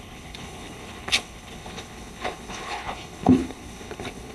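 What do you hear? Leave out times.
A handful of sharp, scattered knocks and clacks, about six.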